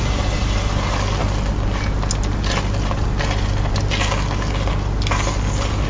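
Thick sweet azuki bean paste (anko) bubbling in a pot as a silicone spatula stirs it, giving a few faint scrapes and pops over a steady low hum.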